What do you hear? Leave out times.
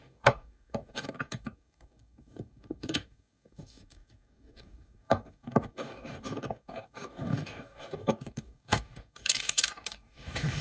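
Plastic pinball playfield inserts being pushed out from behind and handled on the wooden playfield: irregular sharp clicks and knocks.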